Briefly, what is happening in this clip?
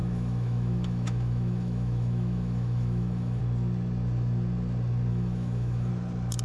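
Heat pump outdoor unit running in heat mode: the compressor's steady low hum with the condenser fan, holding an even level, with a couple of faint brief ticks.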